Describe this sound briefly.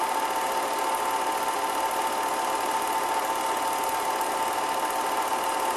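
Film projector running: a steady mechanical whir and clatter with a constant hum that never changes. It is not the race cars on screen.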